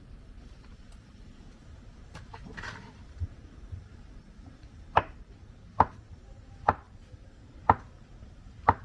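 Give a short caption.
Kitchen knife cutting plantain on a wooden cutting board, the blade knocking sharply on the board.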